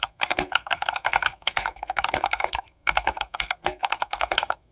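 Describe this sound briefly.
Continuous typing on a Rakk Lam-Ang Pro mechanical keyboard with lubed Durock L7 linear switches and Durock plate-mount stabilizers.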